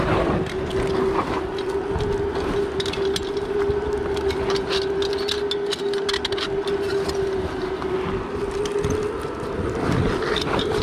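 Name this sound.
climbing gear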